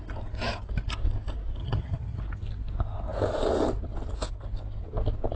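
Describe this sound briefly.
Close-miked eating of instant noodles in soup: wet slurps of noodles several times, chewing and mouth sounds, and a fork and spoon clicking and scraping against the bowl.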